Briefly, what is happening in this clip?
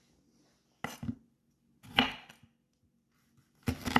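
Kitchen knife slicing jalapeño peppers on a wooden cutting board.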